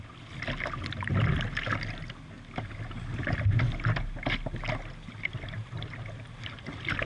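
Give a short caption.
Whitewater of a river rapid splashing and slapping against a plastic kayak's bow in irregular bursts, with the rush of the rapid beneath.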